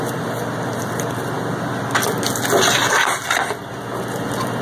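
Hands handling raw pork steaks, laying them over the food in a cast iron Dutch oven and reaching for more. A short cluster of rustles and knocks comes about two seconds in, the loudest just past the middle, over a steady low hiss.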